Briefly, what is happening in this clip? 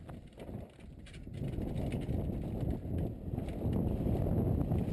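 Downhill mountain bike running fast over a rough dirt track, heard from a helmet-mounted camera: a loud, uneven rumble of wind buffeting and tyres, chain and frame rattling over bumps.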